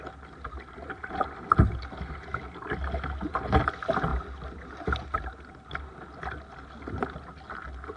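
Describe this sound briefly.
Seabird Discovery sea kayak being paddled: paddle strokes splashing and water sloshing against the hull, with short splashes and knocks at irregular intervals over a steady low rumble.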